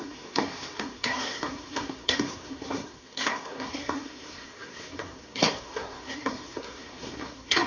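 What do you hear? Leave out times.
White plastic spatula stirring mutton curry in a metal cooking pot, with irregular scrapes and knocks against the pot over a steady sizzle of the simmering curry.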